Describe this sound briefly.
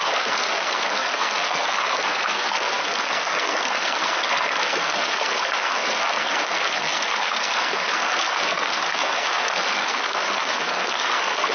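Creek water flowing and babbling steadily, a continuous rush of water with small splashes and gurgles throughout.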